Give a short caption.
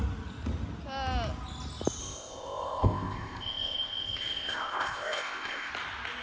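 A basketball bouncing on a hardwood gym floor during play, with players' shouted calls and sneakers squeaking, all echoing in a large gym hall.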